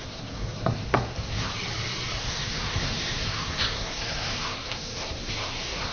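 Water spraying from a pull-down sink sprayer onto a large yellowtail section as the blood is rinsed off, a steady hiss of spray that grows stronger about one and a half seconds in. A couple of sharp knocks about a second in.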